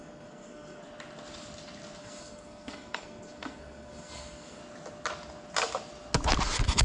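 Low steady hiss with a faint steady tone and a few light clicks. From about six seconds in come loud bumps and rubbing as hands grab and handle the grounded FPV drone's camera.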